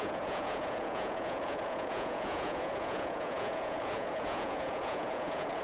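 Dishwasher wash cycle heard from inside the machine, with water jets spraying against the camera's waterproof housing: a loud, steady rushing with a rapid, even pulsing in the hiss.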